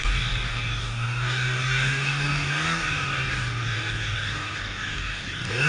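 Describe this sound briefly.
Two-stroke snowmobile engine revving up and down over and over as the sled is ridden across snow drifts.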